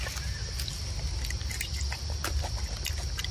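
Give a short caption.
Outdoor ambience: a steady, high insect drone over a low rumble, with scattered sharp clicks.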